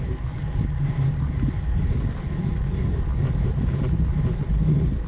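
Steady low rumble of wind on the microphone with road noise from a road bike climbing on asphalt.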